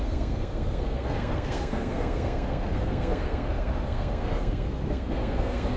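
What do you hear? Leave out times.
Vintage BMT AB Standard subway car running along open track, heard from an open window: a steady heavy rumble of steel wheels on rail, with faint clicks as the wheels cross rail joints.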